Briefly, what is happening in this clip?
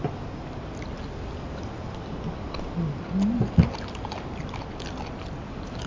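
Close-miked eating: chewing and fingers tearing fried chicken.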